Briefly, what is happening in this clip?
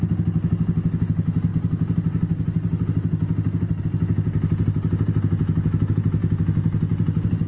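Mutt Mongrel 125's single-cylinder four-stroke engine idling steadily, an even rapid pulsing with no revs.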